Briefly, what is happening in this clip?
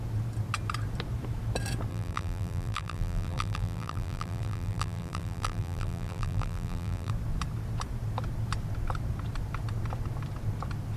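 A utensil clinking and scraping against a metal camping pot while pasta is stirred over a gas canister stove: irregular light clicks throughout, over a steady low hum.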